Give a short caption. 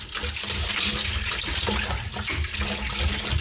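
Water pumped by a homemade PVC plunger hand pump splashing out of a garden hose back into a bucket of water, with irregular knocks of the plastic fittings.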